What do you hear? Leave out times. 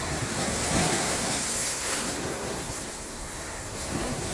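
Sea surf breaking and washing over rocks and pebbles on a rocky shore.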